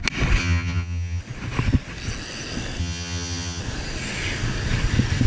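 Handling noise from a spinning rod and reel being cranked in, with two sharp knocks about a third of half a second in and softer thumps near the end, over wind rumbling on the microphone and surf washing on the beach.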